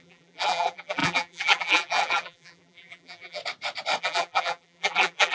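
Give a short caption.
Fine-tip Sakura Micron ink pen scratching across textured watercolour paper in quick short strokes, with a couple of brief pauses.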